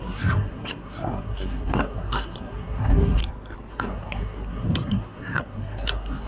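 A person chewing crunchy pieces of clay right against a lavalier microphone: irregular crisp crackles and clicks.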